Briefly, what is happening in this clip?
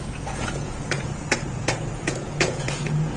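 Appalam (papadums) frying in hot oil in a kadai: a steady sizzling hiss, with many short clicks and scrapes of a metal spoon against the pan as the papadums are turned and lifted out.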